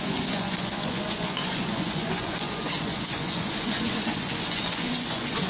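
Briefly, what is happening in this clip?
Wagyu steaks searing on a hot teppanyaki griddle: a steady sizzle full of small crackling pops of fat, with a few sharp metal clicks and scrapes of spatulas against the steel plate.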